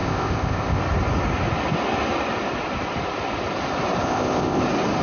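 Surf: small waves breaking and washing up a shell-covered beach, a steady rushing noise that swells a little near the end.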